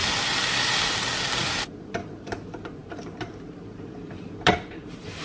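Diced onions sizzling in a skillet as a wooden spoon stirs them, a loud even hiss that stops abruptly about two seconds in. Then a quieter run of clicks and knocks as ingredients go into a lined slow cooker, with one sharp knock near the end.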